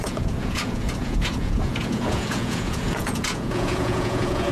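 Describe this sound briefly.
Sailboat's inboard engine idling with a steady low rumble, with scattered sharp clicks and knocks over it.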